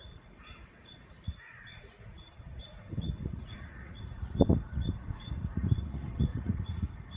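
Outdoor ambience: wind buffeting the microphone in irregular gusts, with crows cawing now and then. A faint high ticking repeats about two or three times a second throughout.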